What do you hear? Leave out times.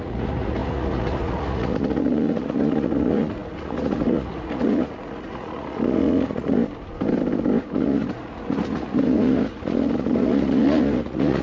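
Off-road motorcycle engine running under load.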